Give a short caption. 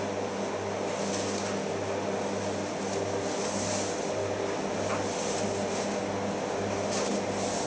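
Primus FX105 commercial washing machine tumbling a duvet in its final rinse: a steady motor hum that pulses in level, with water sloshing and splashing in the drum.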